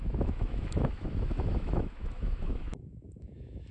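Wind buffeting the microphone, a loud low rumble that surges unevenly. A little before three seconds in it cuts off abruptly to a much quieter low wind rumble.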